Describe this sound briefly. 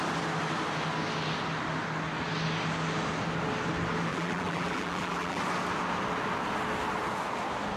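Rolls-Royce Trent XWB engines of an Airbus A350-900 running at taxi power as the airliner rolls past.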